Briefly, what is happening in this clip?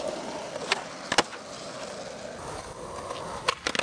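Skateboard urethane wheels rolling on concrete and asphalt, the rolling noise swelling and fading over several runs, with many sharp clacks as the board pops and lands.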